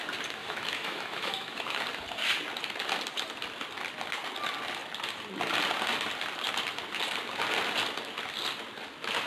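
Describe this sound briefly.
Foil snack bags crinkling and rustling in hands while crisp chips are crunched in quick succession, a dense, continuous crackle of small clicks.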